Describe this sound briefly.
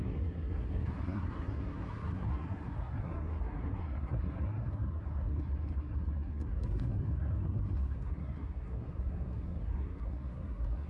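Steady low rumble of a moving car heard from inside the cabin.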